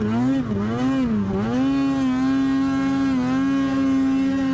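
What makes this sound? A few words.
snowmobile engine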